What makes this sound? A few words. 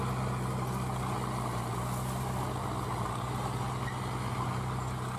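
tractor engine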